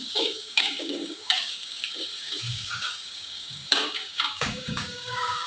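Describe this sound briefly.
A metal spatula scrapes and knocks against a metal wok as tomato, onion and chili sauce are stirred, in many short clicks and scrapes over a steady sizzle.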